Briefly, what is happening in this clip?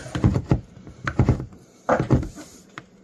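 Steel gears of a BMW S1000RR motorcycle gearbox clicking and clunking irregularly as they are slid along their shafts and turned by hand.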